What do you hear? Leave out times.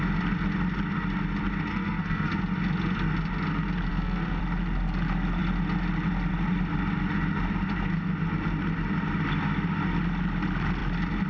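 Engine of a snowplow vehicle running steadily while its front plow blade pushes snow.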